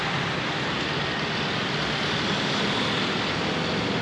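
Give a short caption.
Steady road traffic noise, a continuous hum of passing vehicles.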